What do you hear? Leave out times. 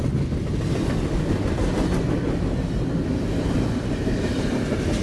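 Double-stack intermodal container train passing close by in a loud, steady rumble of rolling freight cars, with a few clicks from the wheels on the rails.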